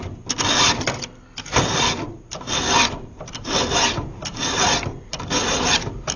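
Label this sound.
chainsaw file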